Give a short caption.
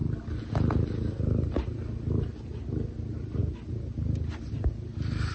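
Domestic cat purring close to the microphone.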